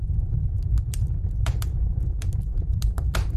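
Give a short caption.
Wood fire in a fireplace crackling, with irregular sharp pops over a steady low rumble.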